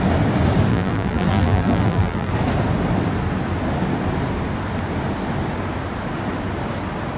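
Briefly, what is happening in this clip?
Seoul Subway Line 7 train moving away across a river bridge.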